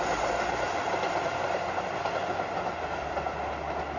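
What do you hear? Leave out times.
Keio Line electric trains running past on the tracks. A whining tone falls as the first train goes by.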